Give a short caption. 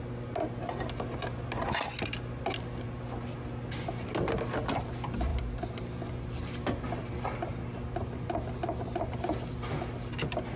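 Ratchet and socket turning the high-pressure fuel pump's 10 mm mounting bolts: irregular metallic clicks and clanks.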